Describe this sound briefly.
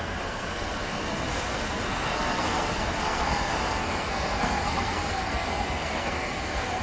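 Hamburg S-Bahn electric multiple-unit train running past on the track.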